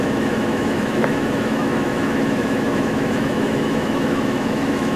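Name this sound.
hum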